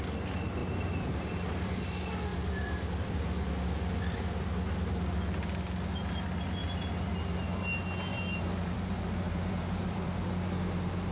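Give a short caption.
MARC commuter train's passenger cars rolling slowly past and coming almost to a stop, over a steady low hum from the train.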